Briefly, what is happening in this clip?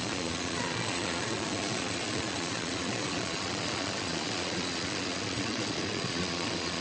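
Industrial wet cleaning machine for bicycle disc brake rotors running steadily: a constant mechanical noise of motors, brush roller and conveyor, with a faint steady high whine.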